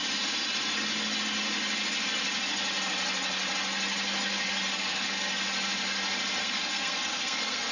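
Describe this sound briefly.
Gravel spreader truck running, its rear spinner flinging gravel onto the ground as the truck drives slowly: a steady rush of stones over the truck's engine.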